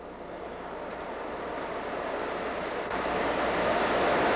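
Steady machine noise, an even rushing hum that grows steadily louder, with a step up about three seconds in.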